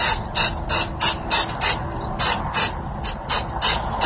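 Aerosol cooking spray can hissing in quick short spritzes, about three a second, with a couple of brief pauses between runs.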